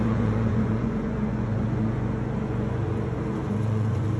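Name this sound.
lawn tractor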